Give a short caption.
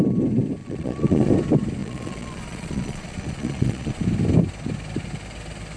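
Diesel engine of a Mitsubishi Colt Diesel dump truck idling steadily.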